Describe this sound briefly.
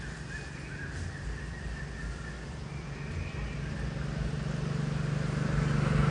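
A motor vehicle passing.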